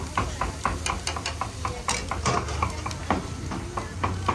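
Metal spatula chopping and scraping meat on a steel flat-top griddle: a quick, steady run of sharp clinks, about four or five a second.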